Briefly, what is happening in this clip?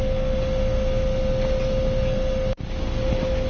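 A steady single-pitched tone, like a pure hum, held over a low rumble.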